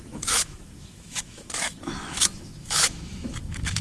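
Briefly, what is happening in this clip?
Steel pointing trowel scraping lime mortar off a larger trowel and pressing it into brick joints, in many short, sharp strokes.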